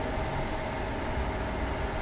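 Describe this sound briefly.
A steady mechanical drone, like a running engine or motor, with a low rumble and a few steady tones.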